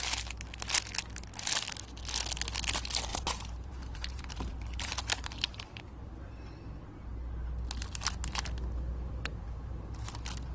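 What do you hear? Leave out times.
Clear plastic packaging bags crinkling in irregular bursts as they are handled and opened, over a low steady hum.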